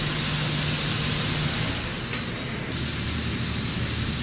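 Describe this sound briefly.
CNC machine turning a steel crankshaft with carbide insert tools.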